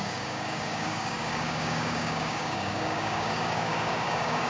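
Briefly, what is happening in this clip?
Ford Super Duty 6.7 Powerstroke diesel engine and exhaust under acceleration, heard through a partly open window together with the road hum of Nitto Mud Grappler tires, which may mask the exhaust. The noise grows steadily louder.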